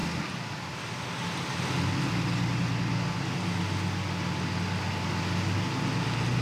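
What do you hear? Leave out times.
Engine idling steadily, with voices in the background.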